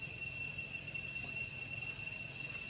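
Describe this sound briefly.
Steady high-pitched insect drone, typical of cicadas in tropical trees, holding two even pitches throughout.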